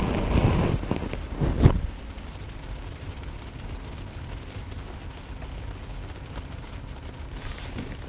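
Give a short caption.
Steady rain on the car roof, heard from inside the cabin.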